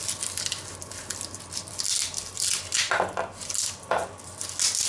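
A garlic bulb being broken apart by hand: the dry papery skin crackles and cloves snap off and drop onto a wooden cutting board, a quick series of sharp crackles and light knocks starting about two seconds in.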